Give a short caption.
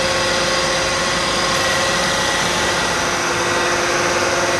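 Electric bench grinder running with a steady whine while a steel knife blade is held against its spinning wheel, the grinding hiss swelling and fading as the pressure changes.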